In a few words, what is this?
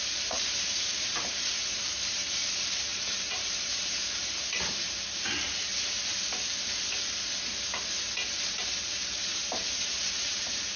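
frying food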